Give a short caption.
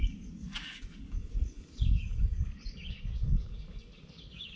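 Small songbirds chirping and singing continuously outdoors, with a few sharp clicks of handling and some low thumps on the microphone.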